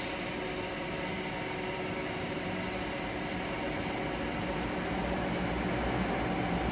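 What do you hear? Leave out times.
Alstom Metropolis C830C metro train heard from inside the carriage while running between stations: continuous rumble and wheel noise over a steady hum.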